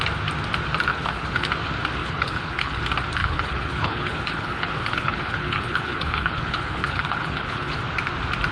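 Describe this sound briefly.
Steady rain falling, with many close raindrops ticking irregularly on a hard surface.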